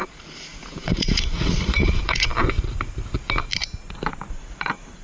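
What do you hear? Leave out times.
Rubbing, scraping and knocking handling noise on a body-worn camera's microphone.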